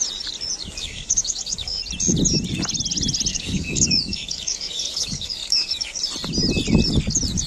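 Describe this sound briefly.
Small songbirds chirping and trilling.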